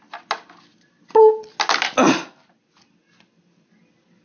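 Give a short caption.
Plush toys being knocked together and toppled by hand: faint soft knocks.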